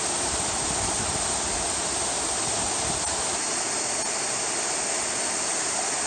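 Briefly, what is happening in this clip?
Waterfall pouring over a rock ledge into a pool, a steady rush of falling water.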